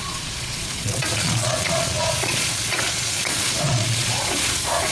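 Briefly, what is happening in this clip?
Chayote strips and chicken sizzling in a hot wok.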